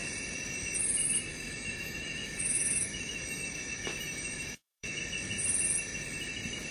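Insects trilling steadily at several high pitches, with a higher chirp coming in about every second and a half. The sound cuts out completely for a split second just past halfway.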